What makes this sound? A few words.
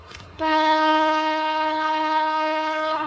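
train horn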